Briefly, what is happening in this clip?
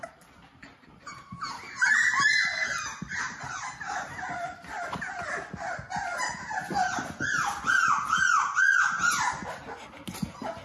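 Young Labrador retriever puppies whining and yelping.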